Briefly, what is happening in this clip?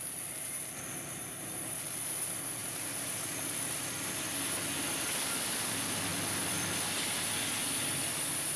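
Freight train led by GE Dash-9 diesel-electric locomotives approaching and passing close by: a steady low engine rumble that grows steadily louder.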